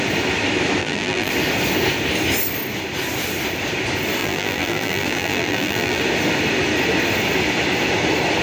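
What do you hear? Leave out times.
Goods train of loaded BOXN open coal wagons rolling past at steady speed: a continuous, even noise of steel wheels running on the rails.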